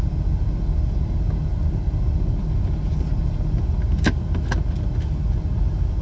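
Steady low rumble of a car heard from inside the cabin, with two sharp clicks a little past four seconds in from handling a cardboard shoe box.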